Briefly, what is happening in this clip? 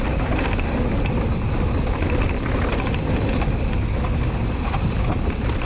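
Mountain bike riding fast down a rough dirt and stone track: continuous tyre rumble and rattling knocks from the bike over the bumps, mixed with wind buffeting the handlebar camera's microphone.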